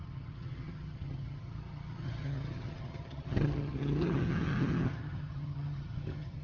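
KTM 690 single-cylinder motorcycle engine running, with a louder rev lasting about a second and a half, about three and a half seconds in, then dying away near the end.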